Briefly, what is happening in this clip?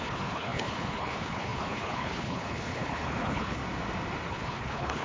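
Street traffic.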